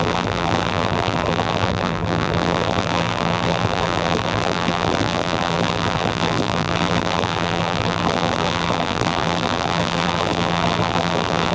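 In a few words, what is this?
wind noise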